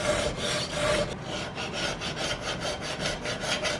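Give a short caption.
A flat file draw-filing a flat of an octagonal steel rifle barrel.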